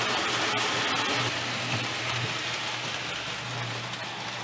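Marx O-27 tinplate toy train running on three-rail track: a steady low electric-motor hum over the noise of the wheels rolling on the tinplate rails.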